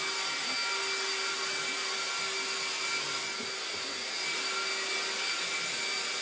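Handheld vacuum cleaner running steadily on a carpet, a constant motor whine over the hiss of suction.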